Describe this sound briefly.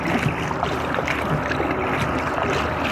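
Paddling an inflatable kayak: irregular small splashes of the paddle and water lapping at the hull over a steady low rush of noise.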